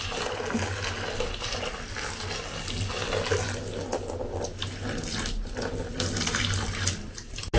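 Hot water poured in a steady stream from a stovetop kettle into a plastic basin of soaking tablecloth and bleach powder, splashing as it fills. It cuts off suddenly near the end.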